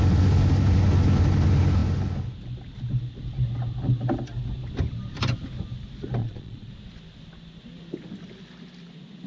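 Outboard motor boat running at speed: the engine hums under wind and water rush, then cuts off abruptly about two seconds in. After that come quieter scattered clicks and knocks over a low steady hum, with one sharp tick in the middle.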